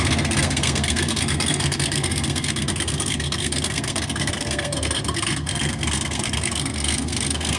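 Cadillac CTS coupe engine running at idle, with a loud, steady, low exhaust note from its tailpipes.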